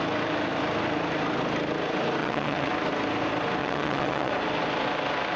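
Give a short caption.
Air-ambulance helicopter with a ducted fenestron tail rotor lifting off from a rooftop helipad and climbing overhead: a loud, steady turbine whine over the beating of the main rotor.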